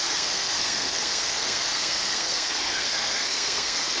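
Storm floodwater rushing through a walled channel, with runoff pouring into it from an outlet in the wall: a loud, steady rush of water.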